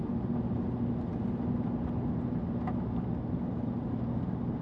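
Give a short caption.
Toyota 4Runner driving, heard from inside the cab: steady engine and road noise with a low hum, with scattered knocks and rattles while it runs over the rough dirt forest track.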